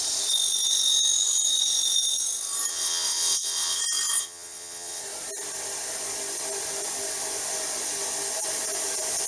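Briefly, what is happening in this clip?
Masking tape being pulled off the roll in short rasping strips, with small birds chirping.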